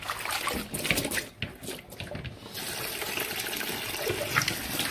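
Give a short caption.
Kitchen tap running water onto lettuce and other salad vegetables in a plastic colander in a stainless steel sink.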